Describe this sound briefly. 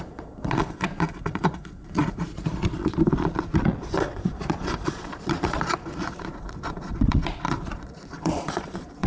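Irregular clicks, knocks and a few louder thunks of windshield clamps and clips being handled and fitted by hand.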